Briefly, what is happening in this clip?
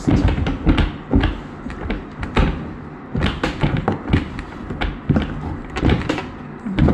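Clear plastic storage box being handled and arranged by hand, giving many irregular knocks, taps and clunks against the plastic.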